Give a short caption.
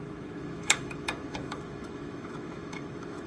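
Scattered sharp metallic clicks and scrapes from a screwdriver prying a coin-cell CMOS battery out of its motherboard holder.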